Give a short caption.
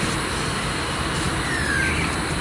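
Bird calls.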